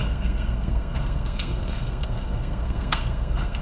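A few soft ticks and crinkles from latex-gloved fingers sprinkling seasoning salt over raw chicken wings on a wire rack in a foil-lined tray, over a steady low hum.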